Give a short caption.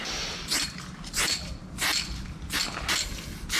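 Aerosol spray paint cans hissing in many short bursts with a few longer sprays, as letters are filled in and outlined on a concrete wall.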